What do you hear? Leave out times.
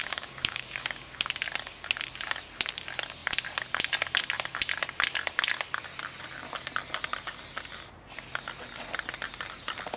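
Fat-capped aerosol spray paint can hissing in long, near-continuous bursts, with many fine clicks in the hiss.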